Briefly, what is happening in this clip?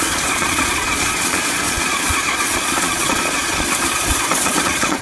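Axial SCX10 RC crawler's electric motor and geared drivetrain running with a steady high whine, gravel rattling under its tyres as it climbs.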